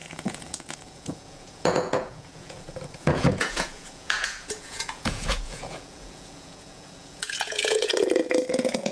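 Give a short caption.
Clinks and knocks of a glass blender jug and its lid being handled on a kitchen counter.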